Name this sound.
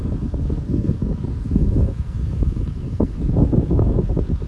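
wind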